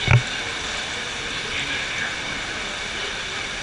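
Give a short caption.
Steady rush of a stream flowing through a cave.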